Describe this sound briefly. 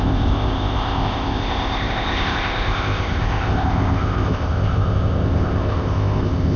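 Motorcycle on the move: steady engine and road rumble.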